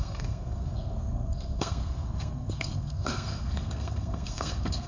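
Pickleball being hit back and forth: two loud sharp paddle strikes about a second and a half apart, then fainter taps near the end, over a low steady rumble.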